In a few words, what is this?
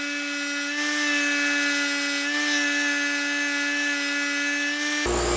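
bench grinder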